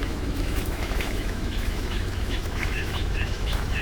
Nishihama shore, Shugakuin Imperial Villa, Kjoto - with helicopter
Kyoto, Kyoto Prefecture, Japan, 1 November 2014, ~16:00